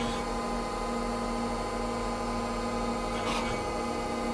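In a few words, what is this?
CNC lathe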